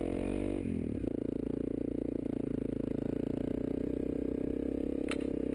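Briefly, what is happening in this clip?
Honda CRF250L single-cylinder four-stroke dirt bike engine with an FMF aftermarket exhaust, running under way.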